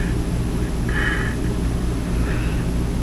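A steady low mechanical hum, with three faint, brief higher sounds about a second apart.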